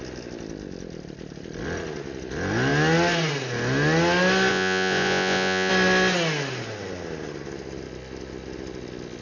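Tanaka TCG24EASP 24cc two-stroke brush cutter engine idling, revved up and down once about two and a half seconds in, then held at full throttle for about two seconds before dropping back to idle. It runs very smoothly.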